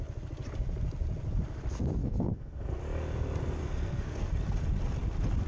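Honda SH300i scooter's single-cylinder engine running at low speed under heavy wind rumble on the microphone, with a brief louder rush about two seconds in.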